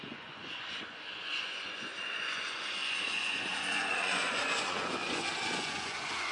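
Small twin-engine turboprop airplane flying close by on its landing approach, its propeller and engine whine growing louder to a peak about halfway through while the whine's pitch slowly falls as the plane passes.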